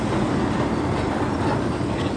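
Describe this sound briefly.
A steady low rumble, with a few faint clicks and ticks over it.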